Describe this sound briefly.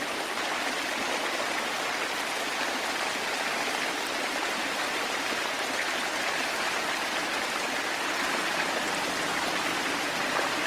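Steady rushing of flowing water, like a fast stream, throughout.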